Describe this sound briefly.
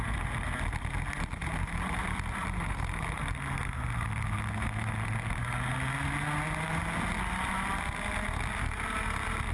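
Rotax Max 125cc two-stroke kart engine at race pace, heard from on board. Its pitch falls as it slows into corners and rises again under acceleration, several times over.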